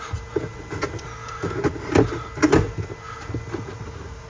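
Scattered plastic knocks, clicks and scrapes from a HEPA cabin air filter being forced by hand into its housing, which it slightly overfills. Two sharper knocks come a little past the middle.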